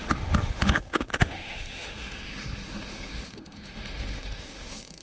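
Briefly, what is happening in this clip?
Spinning reel cranked steadily to bring in a hooked bass.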